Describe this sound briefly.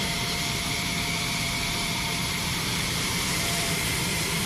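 F-16 fighter jet's turbofan engine running at ground idle.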